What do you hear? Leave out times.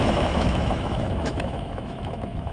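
Ford F-250 diesel pickup driving over and away on a gravel road, its engine and tyre noise fading steadily until it is faint.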